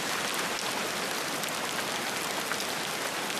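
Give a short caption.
Steady rain falling on forest leaves, a gentle pattering of many individual drops at an even level.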